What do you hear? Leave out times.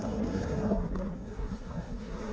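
Wind buffeting the microphone of a handlebar-mounted camera on a cyclocross bike, over a steady rumble and rattle of the bike riding over rough ground.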